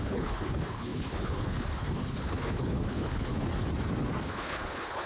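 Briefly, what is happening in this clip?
Wind rushing over the camera microphone while riding downhill on a snowboard, mixed with the board sliding and scraping over the snow.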